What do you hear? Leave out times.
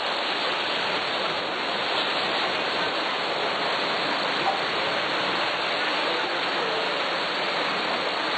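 Steady, loud rushing noise, even throughout.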